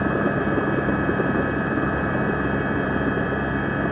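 Steady mechanical drone: a constant hum with several held tones over an even rushing noise that does not change.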